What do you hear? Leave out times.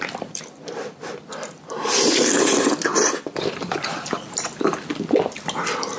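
Close-miked eating of jjamppong and jajangmyeon noodles.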